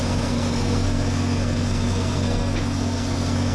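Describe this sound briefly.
John Deere excavator's diesel engine running steadily, heard from inside the cab while the boom and bucket work, with an even low drone.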